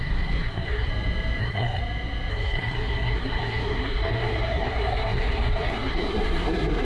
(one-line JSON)
{"title": "Orange Line (KMRT), 高雄市 - Take the MRT", "date": "2018-03-30 10:56:00", "description": "Take the MRT, In-car message broadcasting", "latitude": "22.62", "longitude": "120.34", "altitude": "10", "timezone": "Asia/Taipei"}